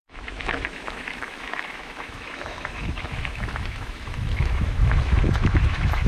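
Mountain bike tyres rolling over a gravel track: a steady crackle of small stones under the tyres, with wind rumble on the microphone growing louder after about three seconds as the bike picks up speed.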